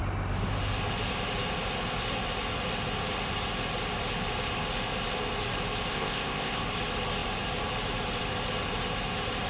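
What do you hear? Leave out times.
Farm machinery running steadily.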